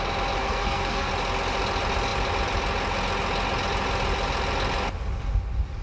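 Fire engine's engine running steadily, a constant mechanical hum with several held tones in it. It cuts off abruptly about four and a half seconds in, leaving a fainter low rumble.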